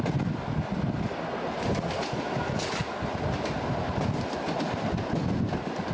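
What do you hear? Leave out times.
EN57 electric multiple unit under way, heard from on board: steady rolling and rumbling of the wheels on the rails, with a few sharper clicks from rail joints and points.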